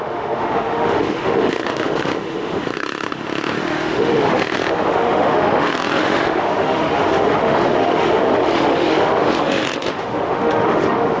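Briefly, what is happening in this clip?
Four-stroke single-cylinder engines of a Yamaha YZ450F dirt bike and a Honda 400EX quad running and revving as they ride, with pitch rising and falling through the throttle.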